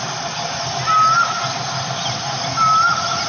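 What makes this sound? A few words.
bird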